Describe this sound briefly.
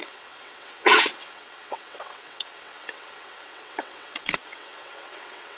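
Scattered computer mouse clicks and small desk noises.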